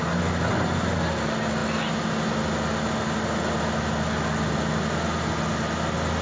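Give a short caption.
Diesel engine of a container reach stacker revving up and held at high revs to power the hydraulic boom lifting a shipping container.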